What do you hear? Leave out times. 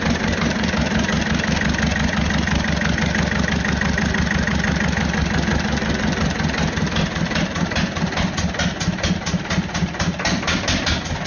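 Zetor 2023 tractor diesel engine running with an even, rhythmic knock of firing strokes.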